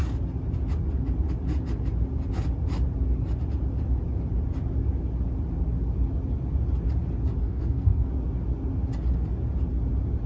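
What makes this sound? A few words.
room tone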